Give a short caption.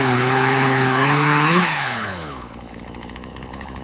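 Chainsaw cutting through a fallen tree's wood, its engine pitch dipping and recovering as the chain bites under load.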